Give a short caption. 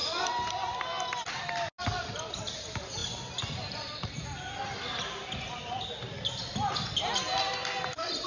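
Live game sound of basketball in a gym: a ball bouncing on the court and players' and spectators' voices echoing in the large hall.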